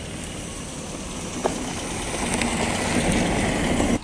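Steady low outdoor background rumble with one sharp click about one and a half seconds in, growing slightly louder toward the end.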